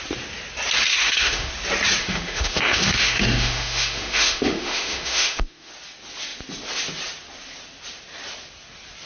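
Scraping, rustling and knocking of the camera and clothing against rock while squeezing through a narrow sandstone hole, with a low rumble on the microphone. It ends in a sharp click about five and a half seconds in, after which only faint rustling remains.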